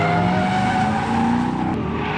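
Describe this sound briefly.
A car drifting: its engine revs rise and fall while the tyres squeal through the slide.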